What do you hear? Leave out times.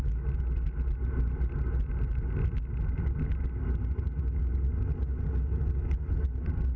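Loud, steady wind rumble buffeting the microphone of a camera mounted on a bicycle speeding downhill.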